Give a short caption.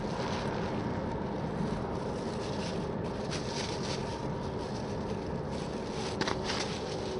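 Steady road and engine noise inside a moving car.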